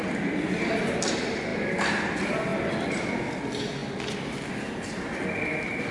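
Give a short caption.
Indistinct chatter of a group of boys, echoing in a large indoor hall, with scattered light knocks and clicks.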